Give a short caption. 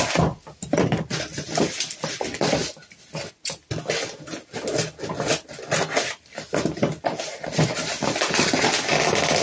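Scissors cutting packing tape on a cardboard shipping box, with tape tearing and the cardboard flaps scraping and crackling as the box is pulled open. The snips and crackles come irregularly.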